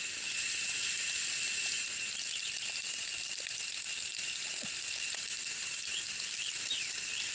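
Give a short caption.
A thin trickle of water running out of a bamboo pipe onto the ground, heard as a steady high hiss, with scattered light clicks and knocks as the pipe is handled.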